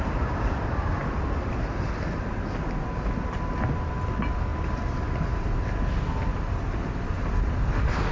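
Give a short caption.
City road traffic.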